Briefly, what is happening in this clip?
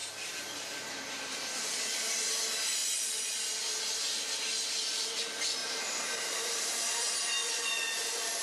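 Double-stack intermodal freight cars rolling past on steel wheels and rail: a steady, loud rush with high-pitched wheel squeal running through it.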